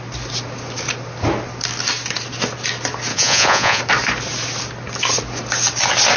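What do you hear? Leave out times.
Hands folding and creasing a sheet of thin two-coloured origami paper.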